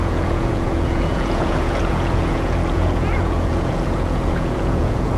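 Dark ambient sea soundscape: a steady low drone of several held deep tones under an even, rushing wash of sea-like noise, unchanging throughout.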